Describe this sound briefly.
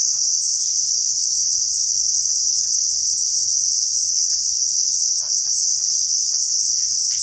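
Dense, steady, high-pitched insect chorus, unbroken throughout.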